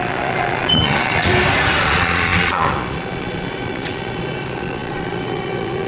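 Hyundai Wia L150A CNC lathe running, a steady hum with several fixed tones. About a second in comes a knock with a brief high tone, then a second or so of rushing noise, ending in a louder sharp clunk.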